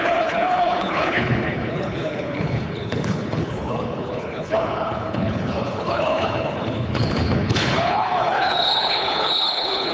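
Indoor futsal play in an echoing sports hall: players shouting to each other, with the ball's kicks and bounces knocking on the wooden floor. Near the end a referee's whistle is blown in one held blast as play stops.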